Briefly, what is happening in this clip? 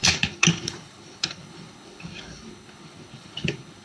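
Irregular sharp clicks and taps of hands handling an opened router's circuit board, metal frame and a thin wired cable, in bunches with quieter gaps between.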